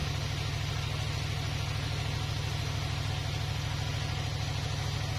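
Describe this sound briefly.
Sawmill machinery running steadily with a low, even drone.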